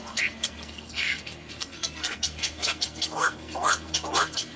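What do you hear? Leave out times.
Little egret nestlings calling at the nest.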